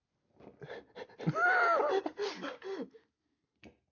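A man's high-pitched wordless vocal sound, rising and falling for about two seconds, with a short click near the end.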